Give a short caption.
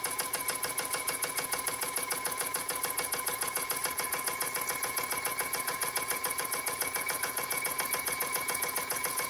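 Jensen 25GR toy steam engine running fast under steam, driving a small generator, with a rapid, even ticking chuff.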